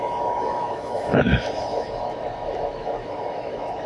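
Steady equipment hum, with one short knock about one and a half seconds in as the metal microscope stage is pushed into the SEM specimen chamber.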